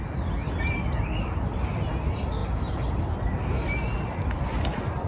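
Outdoor ambience fading in: small birds chirping and calling in short high whistles and slides over a steady low rumble.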